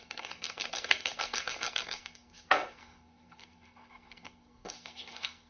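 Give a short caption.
Hands handling a table tennis robot's plastic controller box.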